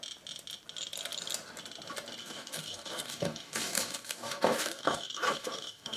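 RadiaCode 103 radiation detector ticking, the clicks coming faster and faster from about half a second in as it nears a thorium gas lantern mantle, a sign of the rising gamma count rate. Knocks and rattles of objects being moved on the shelves are mixed in.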